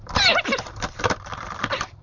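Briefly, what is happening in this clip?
Plastic wrapping crinkling and tearing as it is pulled off a new RC truck, with irregular handling rustles.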